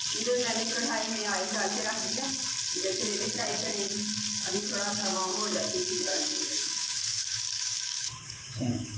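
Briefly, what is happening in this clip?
Sliced onions and garlic sizzling steadily in hot oil in a pot.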